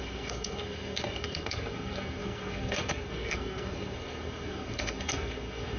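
Pliers clicking and scraping on the steel locking tab of the output-shaft sprocket of a Simson two-stroke moped engine as the tab is bent over to secure the sprocket nut. The clicks are sharp and irregular, with the loudest about three seconds in.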